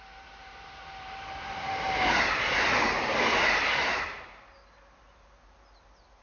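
A 711 series electric multiple unit passing close by: a steady whine as it approaches, then a rising rush of wheels and running gear, loud for about two seconds, that cuts off suddenly.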